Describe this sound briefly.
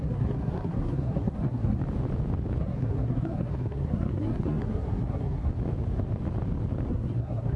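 Motorcycle cruising at a steady speed: wind rushing over the microphone with the low, steady drone of the engine beneath it.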